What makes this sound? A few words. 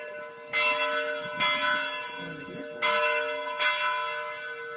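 church bell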